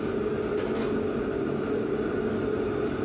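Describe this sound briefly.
Steady noise of a commercial wok station, its gas wok burner and extractor hood fan running.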